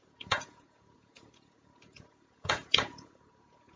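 Sharp clicks and crackles from handling and eating fresh tamarind pods: one crack about half a second in, two more close together near three seconds, and faint ticks between.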